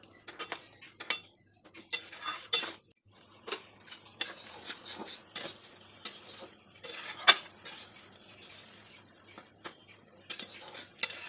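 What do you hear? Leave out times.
A spatula scraping and knocking against a metal kadai as boiled fruits are stirred through hot jaggery syrup, in irregular clinks and scrapes, over the faint sizzle of the simmering syrup.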